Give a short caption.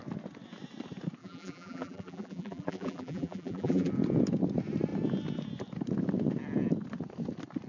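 A herd of ewes and lambs bleating, many calls overlapping at different pitches, with hooves clattering as the sheep crowd through a wooden chute.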